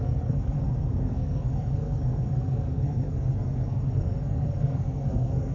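A steady low rumbling drone, like the dark ambient bed of a horror soundtrack.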